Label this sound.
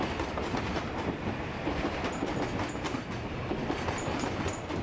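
freight train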